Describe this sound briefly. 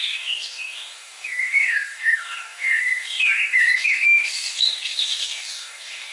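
Small birds chirping and calling in quick clusters of short notes, on and off.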